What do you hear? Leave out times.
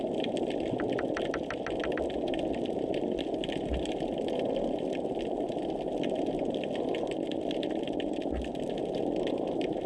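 Underwater ambient noise picked up by a hydrophone.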